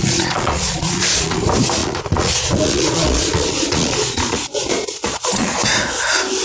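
Handwriting: scratchy rubbing strokes of a writing implement across a writing surface, with small clicks and taps in between.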